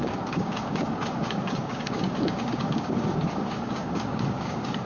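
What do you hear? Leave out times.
Steady road and engine noise from a moving vehicle, with a running clatter of trotting horses' hooves on tarmac.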